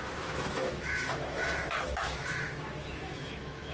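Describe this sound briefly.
Birds calling in short, thin, steady-pitched notes, with a few sharp clicks and taps as a spoon and plastic containers are handled; the clicks are the loudest sounds.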